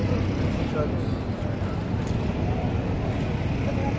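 Steady low rumble of road traffic with faint voices in the background.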